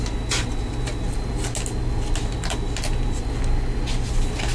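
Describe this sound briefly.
Topps Chrome baseball cards being handled and flipped through one by one: faint, irregular light clicks and slides, with a few quicker clusters.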